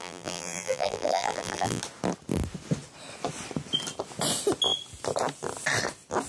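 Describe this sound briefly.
A teething one-year-old mouthing and chewing the cap of a plastic water bottle. Short baby vocal sounds and breaths come among irregular clicks and crackles of the plastic.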